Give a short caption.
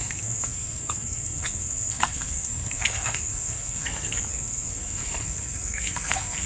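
Steady high-pitched insect chorus, with scattered short knocks and scrapes of a blade cutting fish on a wooden plank.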